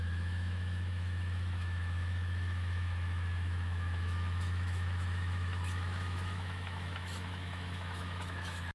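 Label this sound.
bulldozer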